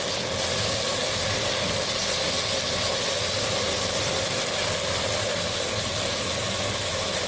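Tomato-onion masala sizzling steadily in a pot as fresh mint leaves are added, with a faint steady hum underneath.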